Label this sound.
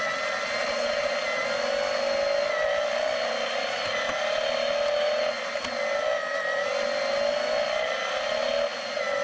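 model engine motor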